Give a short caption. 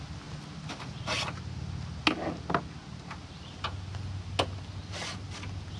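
Scattered light clicks and taps of hands working the plastic grille of a 2003 GMC Sierra 2500HD and its retaining clips, at irregular moments, over a faint steady low hum.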